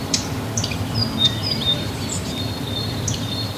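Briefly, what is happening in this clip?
Woodland birds chirping.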